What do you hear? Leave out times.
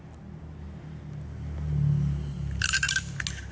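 Small hard objects clinking and rattling together on a tabletop.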